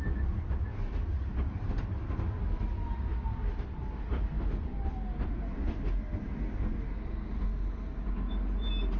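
Tram running along street track: a steady low rumble with scattered clicks of the wheels over the rails. A faint whine falls slowly in pitch about halfway through.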